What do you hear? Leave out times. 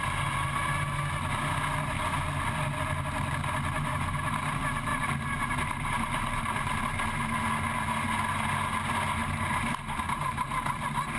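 Stock car race car's engine running at low revs, its note wavering up and down.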